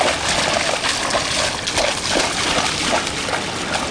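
Shallow seawater splashing and sloshing as dogs wade through it, an irregular run of small splashes over a steady wash.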